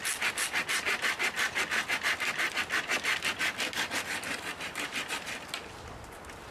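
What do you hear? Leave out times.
Folding hand saw cutting through a wooden branch with quick, even back-and-forth strokes.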